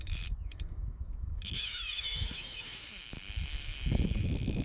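Click-and-pawl fly reel buzzing as a large rainbow trout runs and pulls line off it. It comes in short bursts at first, then runs as a continuous buzz from about one and a half seconds in, its pitch wavering with the speed of the run.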